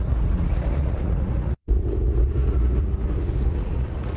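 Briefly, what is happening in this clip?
Cars driving slowly past at low revs, their engines and exhausts giving a steady low rumble.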